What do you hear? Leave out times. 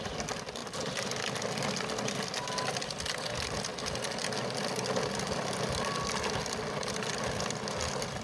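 Child's battery-powered ride-on ATV driving steadily along an asphalt path: the hard plastic wheels rumble on the pavement over the whir of the electric motor and gearbox.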